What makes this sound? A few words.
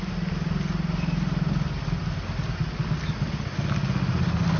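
motorcycle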